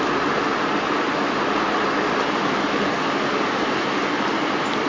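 Steady background noise: an even hiss with a faint hum, unchanging throughout.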